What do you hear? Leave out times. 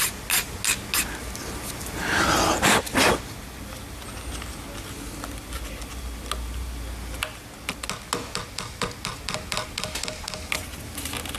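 A part being shaved down by hand.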